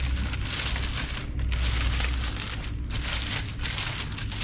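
Thin plastic shopping bag rustling and crinkling in long stretches as a box is pulled out of it, over a steady low rumble.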